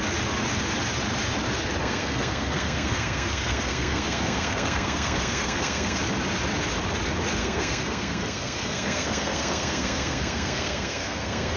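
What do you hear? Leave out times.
CSX freight train's cars, boxcars and covered hoppers, rolling past close by: a steady loud clatter of steel wheels on the rails.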